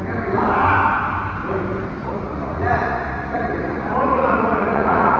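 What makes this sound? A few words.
badminton racket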